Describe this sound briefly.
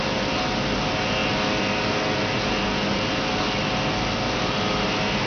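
Steady electrical hum with an even hiss, from household appliances running close by; no bird calls.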